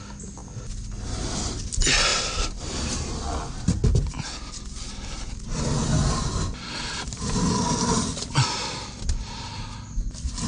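A man breathing hard and panting with effort while shoving a long 4x6 timber beam by hand, the wood scraping, with a couple of sharp knocks about four seconds in and again near the end.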